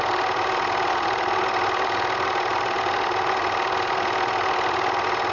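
A film projector running steadily: an even mechanical whir with a fast, regular rattle.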